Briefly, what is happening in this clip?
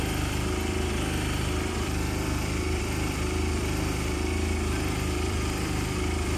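An engine idling steadily with an even low pulse.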